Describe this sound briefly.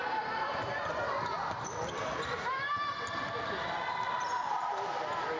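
Sounds of a basketball game in a gym: the ball bouncing on the hardwood court amid indistinct voices of players and spectators calling out, echoing in the large hall.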